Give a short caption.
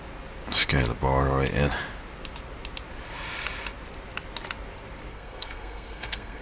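Sparse computer keyboard and mouse clicks, single taps scattered through.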